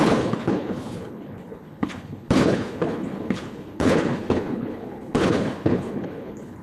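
Aerial firework shells bursting in the sky: four loud bangs about a second and a half apart, each followed by smaller cracks and a rumbling echo that dies away.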